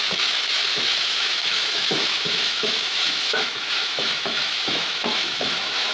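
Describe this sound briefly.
Diced carrots and broccoli sizzling faintly as they sauté in a deep non-stick pan, with a wooden spatula stirring, scraping and knocking against the pan.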